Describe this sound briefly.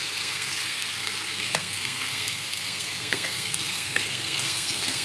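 Oil sizzling steadily in a nonstick pan as marinated chicken pieces are tipped onto fried onions and stirred with a wooden spatula, with a few light knocks of the spatula against the pan.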